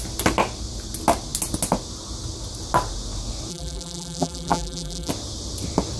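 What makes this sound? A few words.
squeeze bottle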